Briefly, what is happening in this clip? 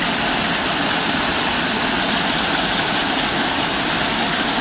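Steady rushing hiss of a small forest stream's flowing water.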